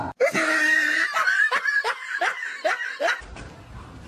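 A person laughing in a quick run of short pulses, about three a second, that stops abruptly shortly before the end.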